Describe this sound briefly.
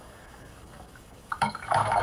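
A hand-turned lazy-susan turntable rotating.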